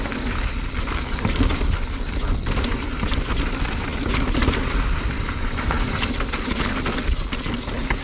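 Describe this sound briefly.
Mountain bike descending a dusty dirt and rock trail at speed: tyres rolling over gravel in a steady rush of noise, with frequent rattles and knocks from the bike over bumps and rocks, and wind buffeting the microphone.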